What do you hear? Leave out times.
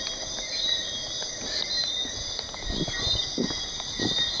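Chorus of crickets and other night insects: several steady, shrill trills layered at different high pitches, pulsing rapidly throughout.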